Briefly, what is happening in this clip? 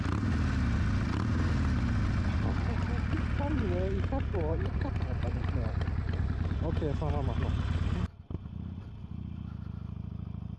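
Harley-Davidson Sportster Forty-Eight's 1200 cc air-cooled V-twin running loudly close to its Jekyll & Hyde valve exhaust.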